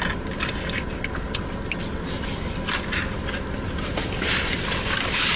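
Close-up eating sounds inside a car: chewing with small scattered clicks and scrapes of food and packaging, over a steady low rumble. A short hissy rustle comes near the end.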